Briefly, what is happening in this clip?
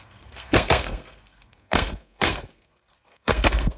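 Close-up gunfire from a competition shooter's firearm.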